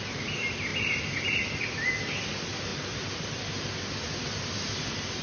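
A cluster of short, high-pitched peeps from goslings for about two seconds, over a steady outdoor background hiss.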